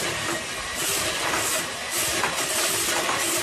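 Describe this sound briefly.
Handheld electric mixer running, its beaters whisking butter, sugar and egg in a bowl.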